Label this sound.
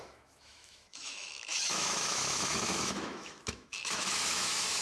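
cordless driver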